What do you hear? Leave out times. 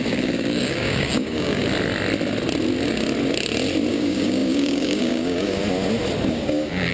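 1989 Honda CR500's two-stroke single-cylinder engine, heard from on board the bike, revving hard and dropping back again and again as the rider accelerates and eases off over the motocross track.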